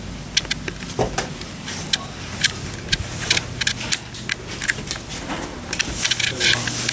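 Irregular sharp clicks and light taps, roughly two or three a second, over a steady low hum that sets in about three seconds in.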